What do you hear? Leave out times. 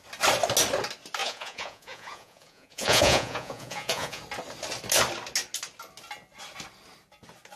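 Irregular clicks, scrapes and clatter of wires and metal parts being pulled and cut out of a tube TV being stripped for scrap, starting after a short silence.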